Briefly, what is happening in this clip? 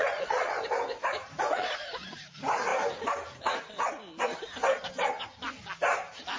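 Dogs barking and yipping in quick, loud runs for most of the stretch.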